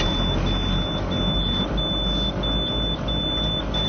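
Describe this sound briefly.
School bus diesel engine cold-started.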